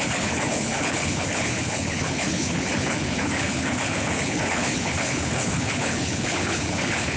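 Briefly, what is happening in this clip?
Freight train of open wagons rolling past at close range over a diamond crossing: a loud, steady rumble with the clickety-clack of wheels passing over rail joints and crossing.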